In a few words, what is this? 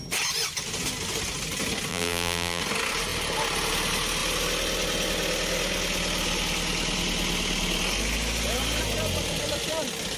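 diesel engine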